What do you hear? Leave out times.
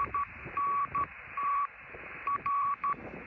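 Morse code (CW) from a transceiver's speaker: a single tone of about 1 kHz keyed on and off in dots and dashes over steady receiver hiss.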